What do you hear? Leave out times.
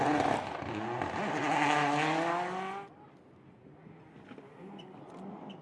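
Rally cars, among them a Mini John Cooper Works WRC, racing past one after another on a gravel stage. Their engines rev hard, with the pitch climbing and dropping at each gear change, and each car swells to its loudest as it passes.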